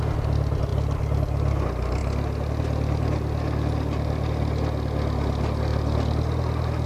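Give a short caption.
Case 310 crawler dozer's engine running steadily as the machine moves.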